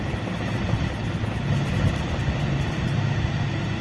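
Steel thread-trimmer cutter blade of a Juki buttonhole machine scraping back and forth on a flat metal file, being sharpened because it no longer cuts the bobbin thread cleanly, over a steady low hum.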